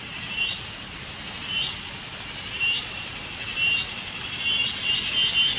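Cicadas calling: a short buzzing chirp about once a second, running into a fast pulsing buzz near the end, over a low background rumble.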